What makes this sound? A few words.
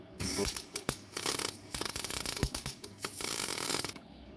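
welder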